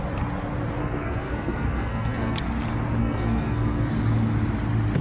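2013 Audi S4's supercharged V6 idling with a steady low hum. Near the end a car door shuts with a single sharp thud.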